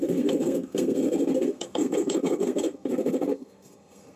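Cylindrical stone roller of a small ammi (Indian grinding stone) rolled back and forth over roasted gram on the stone slab, a gritty rolling grind in four strokes of about a second each. It stops about three and a half seconds in.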